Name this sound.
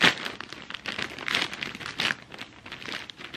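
plastic bag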